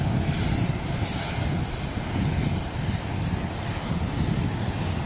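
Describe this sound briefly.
Jet aircraft engines running steadily on the airfield: a constant whine over a low rumble. Wind buffets the microphone with an uneven low rumble.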